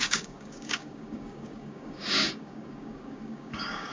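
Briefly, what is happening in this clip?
Plastic 3x3 speedcube being turned by hand.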